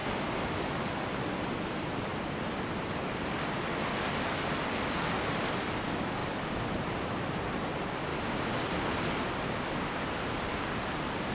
東港村, Zhuangwei Township, Yilan County - On the beach
Sound of the waves, River to the sea, On the beach
Zoom H2n
18 November 2016, ~16:00